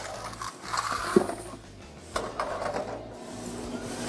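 Key unlocking the coin box of a coin-operated front-load washer, with a series of short metallic clicks and rattles and one sharp click about one and a half seconds in.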